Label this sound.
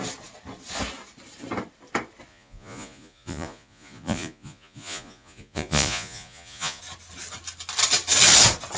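fabric cover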